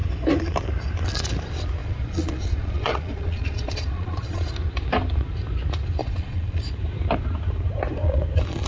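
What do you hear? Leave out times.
Small kitchen knife peeling and slicing kiwifruit: quiet scrapes and scattered sharp clicks of the blade.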